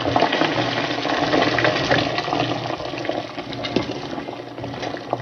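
Water at a rolling boil in a stainless steel pot, bubbling faintly, with small splashes as balls of flour dough are dropped in. The sound fades near the end.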